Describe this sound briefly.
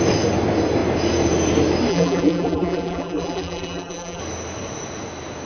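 Freight train crossing a steel girder bridge behind a JR Freight DF200 diesel locomotive: steady engine drone and the rumble and clatter of the container wagons.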